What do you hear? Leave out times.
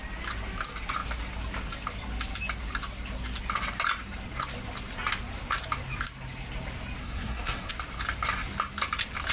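Scissors snipping over and over inside a small plastic feed cup, chopping mealworms into fine bird feed: a fast, irregular run of blade clicks and taps against the plastic.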